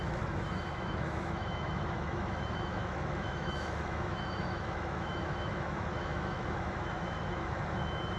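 City bus reversing: its reverse alarm gives short, high, evenly spaced beeps over the steady running of the bus's engine, heard from the driver's cab.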